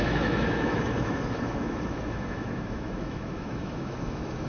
Berlin: Vermessungspunkt Maybachufer / Bürknerstraße - Klangvermessung Kreuzkölln ::: 03.02.2012 ::: 10:30